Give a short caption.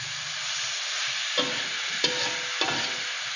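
Metal spatula stirring fried tempeh and tofu around a wok, over a steady sizzle, with irregular clinks and scrapes of the spatula against the pan. This is the stir-fry stage where the spice paste and sweet soy sauce are worked in until they soak into the pieces.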